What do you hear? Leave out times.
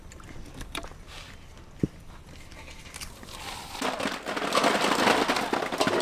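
Snail shells clattering and crackling as they are handled in metal basins.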